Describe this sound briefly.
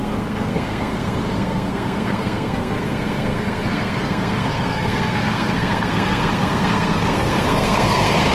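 A vehicle engine idling with a steady low hum.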